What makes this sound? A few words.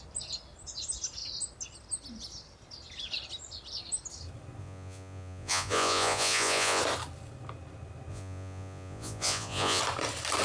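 coffee bag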